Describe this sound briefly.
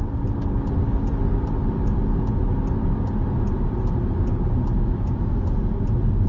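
A car running on a wet road, heard from inside: steady tyre and engine rumble, with the engine note rising and falling several times.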